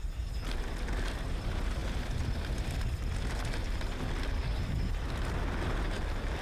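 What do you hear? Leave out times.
Downhill mountain bike running fast down a dirt flow trail: a steady heavy wind rumble on the helmet camera's microphone and tyre noise, broken by knocks and rattles from the bike over bumps.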